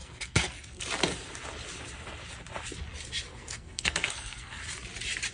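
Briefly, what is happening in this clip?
BSN gym chalk being crushed and crumbled by hand: dry crunching and crackling in irregular bursts.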